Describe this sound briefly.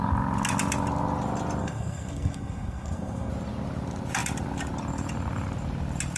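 Hand-cranked come-along winch ratcheting as it tensions a welded wire fence.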